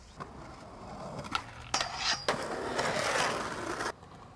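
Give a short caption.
Skateboards rolling and sliding on concrete and asphalt in three separate runs, a rough scraping rush each time, with sharp clacks of the board striking the ground.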